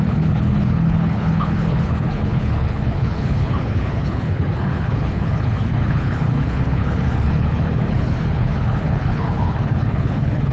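CC 203 diesel-electric locomotive's engine running with a steady low drone as it creeps forward during shunting, easing off somewhat through the middle and swelling again near the end.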